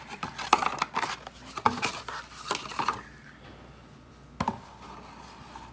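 Cardboard box and paper packaging handled by hand: a busy run of rustles, scrapes and light knocks through the first half, then quieter, with one sharp knock a little before the end.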